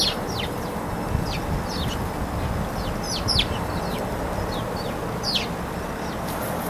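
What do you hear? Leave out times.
Small birds chirping: many short, high, falling notes scattered throughout, over a steady low background rumble.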